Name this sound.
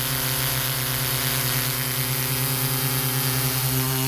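drone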